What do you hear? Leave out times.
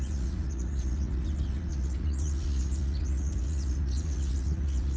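A flock of caged blue-crowned hanging parrots (serindit) chirping without a break, many high, thin calls overlapping, over a steady low hum.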